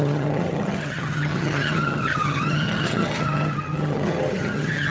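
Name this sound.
car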